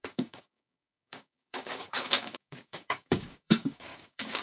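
Cardboard boxes being handled: a few light taps and flap rustles, then from about one and a half seconds in, continuous scraping and rustling of cardboard as the inner laptop box is worked out of the outer shipping carton.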